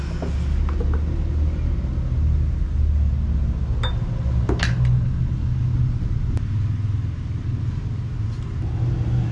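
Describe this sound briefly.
Sharp metallic clinks and knocks of tools and parts as a motorcycle's rear alloy wheel and its hub bushes are fitted, over a steady low rumble.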